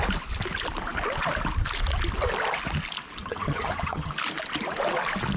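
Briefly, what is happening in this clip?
Kayak paddle strokes in calm lake water: repeated dips, splashes and drips from the blades as the kayak glides.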